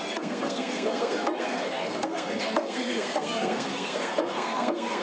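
Large butcher's knife chopping chicken on a wooden log block: several sharp knocks at uneven intervals, over a steady background of market chatter.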